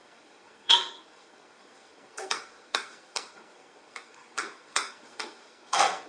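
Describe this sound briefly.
Metal spoon clinking and scraping against a china bowl as a toddler stirs and scoops food: about a dozen sharp, lightly ringing clinks at an uneven pace.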